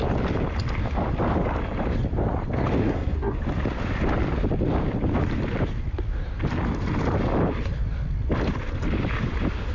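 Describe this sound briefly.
Wind buffeting the microphone of a mountain bike's action camera, over the crunch and rattle of knobby tyres rolling fast over a loose gravel trail. The rumble is steady and loud, with constant uneven rattling on top.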